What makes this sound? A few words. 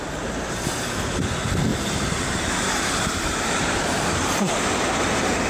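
traffic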